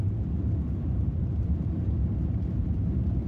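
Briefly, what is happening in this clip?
Boeing 787 cabin on the landing rollout: a steady, loud, low rumble from the wheels on the runway and the Rolls-Royce Trent 1000 engines.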